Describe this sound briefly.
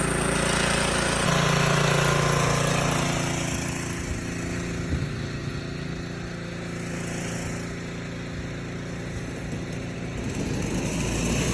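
Craftsman gas snowblower engine running steadily while it clears and throws snow.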